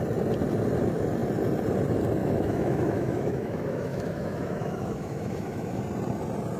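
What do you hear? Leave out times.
Portable pressure stove's burner running with a steady rushing noise under a pan of oil.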